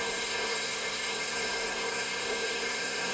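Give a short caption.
Rotor of a Boeing 737 model 314 vertical gyroscope spinning under power: a steady whine made of several high tones at once.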